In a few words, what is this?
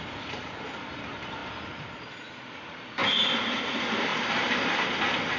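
wrecking ball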